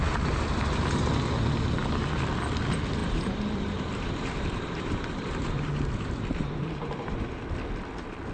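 Steady wind and road rumble from riding a Zero 10X electric scooter.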